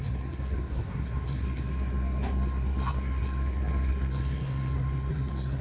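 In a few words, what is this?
birds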